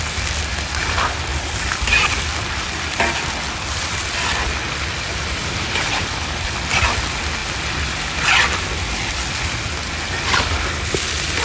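Chicken pieces deep-frying in oil in a cast iron wok: a steady sizzle, with louder spatula scrapes every second or two as the pieces are stirred.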